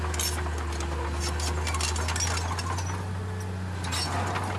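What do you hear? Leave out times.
Bulldozer's diesel engine running, with clinking and rattling and a whine that wavers in pitch.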